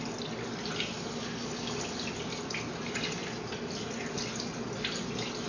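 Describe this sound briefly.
Water spraying from a handheld sink sprayer onto hair and running into a sink, with small splashes.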